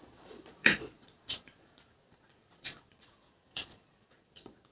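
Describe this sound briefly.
Close-up eating sounds of Maggi instant noodles: irregular sharp mouth smacks, slurps and chewing noises.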